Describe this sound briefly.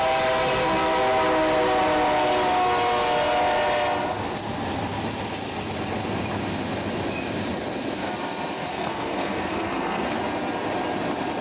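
Air horn of a BNSF freight train's lead locomotive blowing a long multi-note chord as it approaches the grade crossing, with a few short breaks.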